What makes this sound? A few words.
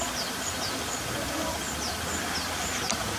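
chirping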